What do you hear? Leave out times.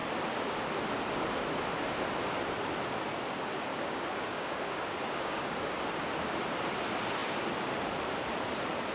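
Steady rushing noise of surf breaking below the sea cliff, even and unbroken.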